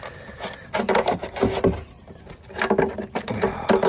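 Plastic clicking and rattling in two bursts as a replacement bulb holder is pushed and twisted into the socket of a Ford AU Falcon tail light housing.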